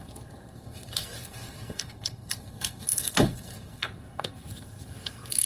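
Irregular sharp metallic clicks and clinks, about ten of them, as a 10 mm socket, extension and ratchet are handled and fitted together. A brief rattle comes near the end.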